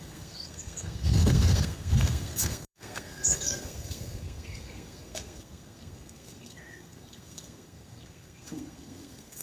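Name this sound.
bird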